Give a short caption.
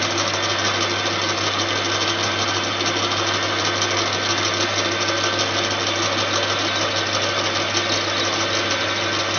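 Metal lathe running, turning down the head of a stainless steel cap head bolt held in its chuck: a steady motor hum and whir.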